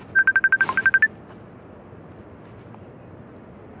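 Mobile phone beeping during a call: a fast run of about ten short beeps on one note, ending on a slightly higher beep, all within the first second or so. It signals that the call has dropped.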